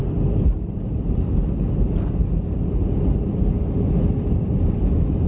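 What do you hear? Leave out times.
Cabin noise of an Airbus A320 rolling along the runway after landing: a loud, steady rumble of jet engines and airflow, with a faint steady hum over it.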